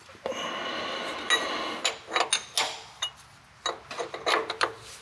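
Hand tools working on metal fuel-line fittings: a rasping scrape for about a second and a half, then a series of sharp metallic clicks and clinks.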